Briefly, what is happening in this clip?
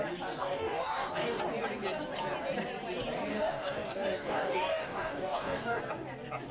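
Many people talking at once around dinner tables: a steady hubbub of overlapping conversation in a large room.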